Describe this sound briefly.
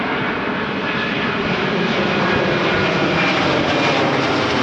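Airbus A380 four-engined airliner flying past in a display.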